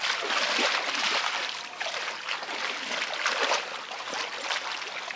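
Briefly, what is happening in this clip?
Shallow muddy water splashing and sloshing irregularly as someone wades through it and gropes in the mud by hand, with many small sharp splashes.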